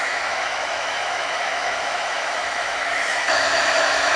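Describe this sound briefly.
Handheld electric heat gun running steadily, its fan blowing hot air with a faint motor hum, drying a wet coat of milk paint.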